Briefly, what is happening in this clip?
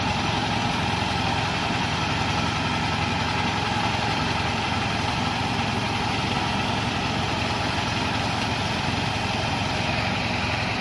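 Diesel engine of a loaded Dongfeng Trường Giang log truck running steadily at low speed as it works along a rough dirt track.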